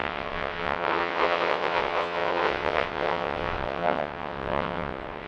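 Jet roar from Aermacchi MB-339 jet trainers' turbojets as the formation passes. It swells about half a second in and eases off toward the end.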